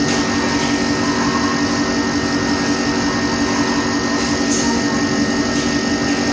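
Steady mechanical hum with a faint constant high-pitched tone and a hiss over it, unchanging throughout.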